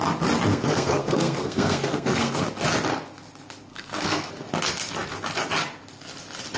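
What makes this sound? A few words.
bread knife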